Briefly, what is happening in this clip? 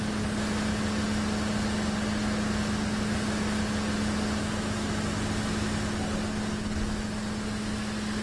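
Cotton candy machine running: a steady electric-motor hum over an even whir from the spinning head.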